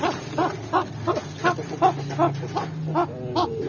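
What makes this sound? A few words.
pheasant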